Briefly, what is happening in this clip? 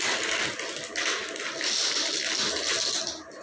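A clear plastic packet crinkling as small plastic building blocks are shaken out of it, the blocks clicking and clattering against each other in irregular bursts.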